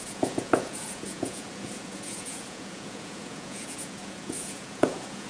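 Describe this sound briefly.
Dry-erase marker squeaking and scratching across a whiteboard in short strokes.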